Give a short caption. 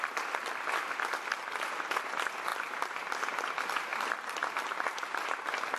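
An audience applauding with steady, dense clapping that does not let up.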